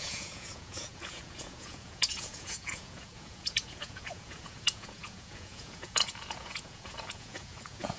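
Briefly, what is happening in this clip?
A person eating with chopsticks from a bowl.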